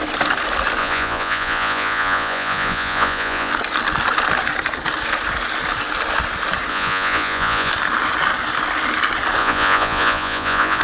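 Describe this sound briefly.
Bicycle being ridden.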